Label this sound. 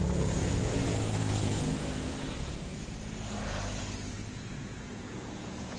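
vehicle engine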